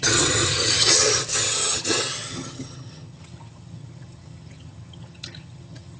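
A child breathing out a loud, breathy hiss right into a phone microphone for about two and a half seconds, broken briefly twice, then only a faint steady low hum.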